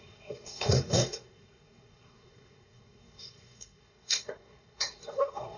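Steel pressure cooker lid being twisted open and lifted off, with loud metal clanks about half a second in. Later a wooden spatula knocks and scrapes against the cooker pot several times while stirring the boiled chickpeas.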